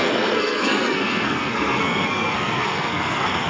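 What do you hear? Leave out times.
Airbus A320 jet airliner taking off, its engines at takeoff thrust as it climbs away, a steady rushing roar that slowly grows quieter.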